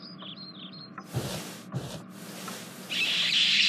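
Birds chirping in a quick series of short, high, falling calls during the first second, then two brief rushes of noise, and a louder steady hiss near the end.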